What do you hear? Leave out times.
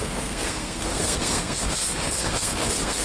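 Fingertips rubbing and scratching over cornrow braids on the scalp, close to the microphone.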